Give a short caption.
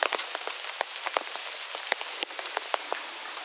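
Steady rain falling: a constant hiss with many sharp, close drop hits throughout.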